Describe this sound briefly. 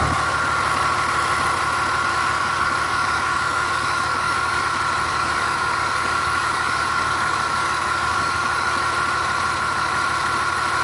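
BMW 330xd E46's three-litre straight-six diesel idling, with a steady whirring, blender-like noise, a bit like a chain, heard as a high whine over the idle. The owner wonders whether it comes from the accessory-belt tensioner pulley, which seems to move.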